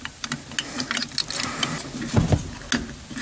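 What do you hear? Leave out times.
Small clicks and rustling of wiring as spade connectors are worked off and pushed onto a turn-signal flasher under a car's dash.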